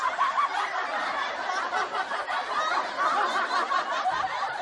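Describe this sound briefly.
Laughter.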